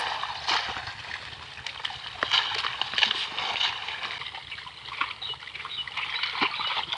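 Water splashing and trickling close by, with irregular small splashes and clicks.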